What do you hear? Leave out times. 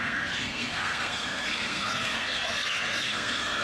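A flock of rose-ringed parakeets calling: shrill squawks and chirps overlapping without pause.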